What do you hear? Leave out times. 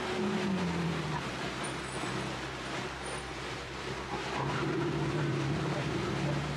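Ferrari V8 sports cars and other cars rolling slowly past at low speed, engines running with light blips of the throttle.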